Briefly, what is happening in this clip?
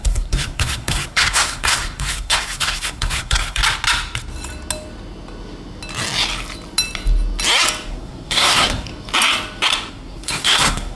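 Metal spoon pressing and scraping cooked potato through a stainless-steel mesh sieve, a long run of short, quick scraping strokes.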